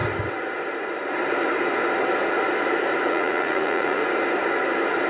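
CB radio on 27.285 MHz AM giving a steady hiss of static through its speaker, with no voice on the channel. Two brief pops come just after it starts.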